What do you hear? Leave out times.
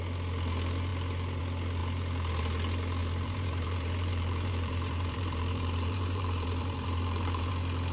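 JCB 3DX backhoe loader's diesel engine running steadily while the backhoe arm digs and lifts soil, the engine note dipping briefly a few times as the load changes. A couple of short knocks are heard along the way.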